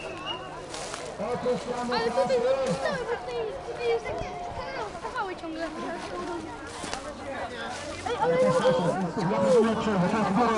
Poznan, Rusalka lake - children marathon
a children's running event. supporters and parents cheering the runners. moving towards the start line where boys run is about to begin. announcer nervously talking through a boom box. (sony d50)
Poznań, Poland